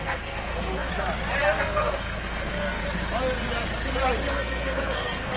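Several people talking at once at a distance, over the low steady rumble of an idling car engine that stops about four and a half seconds in.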